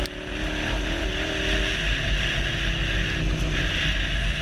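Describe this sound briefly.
Suzuki SV1000's 90-degree V-twin motorcycle engine in an off-road buggy, driven hard. Its note repeatedly rises and falls as the throttle is opened and closed and the gears change.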